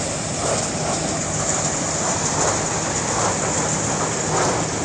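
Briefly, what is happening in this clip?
Balkar combine harvester, powered by a Farmtrac 6065 engine, running steadily under load while it cuts and threshes ripe rice. Its engine and threshing machinery make a loud, even drone with a thin, steady high whine on top.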